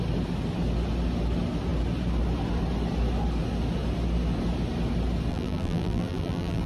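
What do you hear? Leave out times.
A steady rushing noise, even and unbroken, with a faint low hum beneath it.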